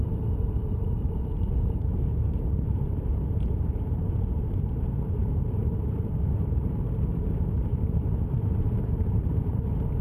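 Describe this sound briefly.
Steady low rumble of wind buffeting a moving camera's microphone, mixed with rolling noise from travelling along a paved trail, with a faint steady hum underneath.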